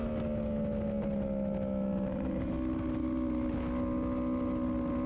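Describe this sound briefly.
Sportbike's inline-four engine heard from the rider's seat at speed on a track.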